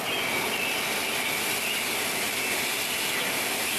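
Thick-cut ribeye steak sizzling on a hot grill grate: a loud, steady hiss that starts just as the meat is laid down and pressed onto the grate.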